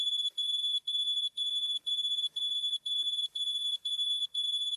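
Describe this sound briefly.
A laser level beeping.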